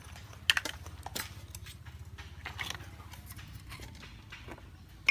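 Sharp clacks and knocks of snail shells being handled and chopped on a wooden board. A few separate hits, the loudest about half a second in and near the end, over a low steady hum.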